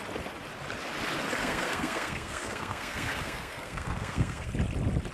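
Sea water rushing and splashing along the hull of a sailboat under way, with wind buffeting the microphone now and then, most of it a little past the middle.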